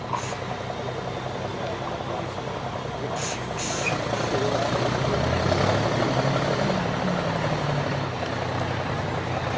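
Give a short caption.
Diesel engine of a MAN 8x8 truck trial truck working under load as it crawls over a dirt mound, the revs rising and falling several times.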